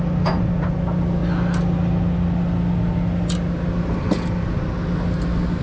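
Party boat's engine running with a steady low hum, with a few sharp clicks of fishing tackle and line being handled.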